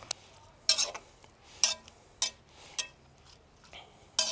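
A metal fork stirring diced vegetables in a cast iron pot, scraping and clinking against the pot. The strokes come a few times, about half a second to a second apart, with the loudest near the end.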